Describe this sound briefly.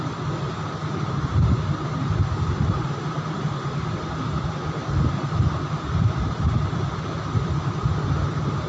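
Steady background hiss and hum, like a fan or machine running.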